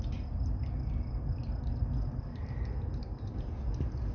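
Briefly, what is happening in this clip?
Summer-night outdoor ambience: a steady, high insect trill runs over a low, steady rumble.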